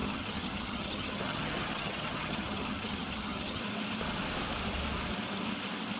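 Steady hiss of water running through the concrete washing channels of a coffee wet mill.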